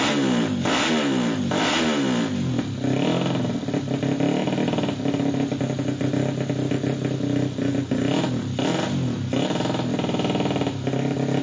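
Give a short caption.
Yamaha Jupiter MX four-valve single-cylinder motorcycle engine, custom-built with a 59.5 mm piston, running and revved again and again in quick throttle blips.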